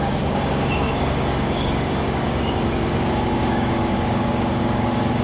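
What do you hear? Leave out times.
Siemens C651 MRT train coming to a stop at a platform, heard inside the car: a steady electrical hum with several level tones.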